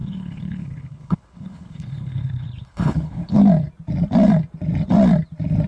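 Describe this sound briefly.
Leopard sawing call.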